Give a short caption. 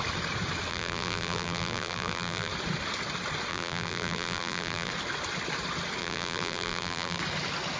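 Running water trickling steadily into a koi pond, an even, unbroken splashing.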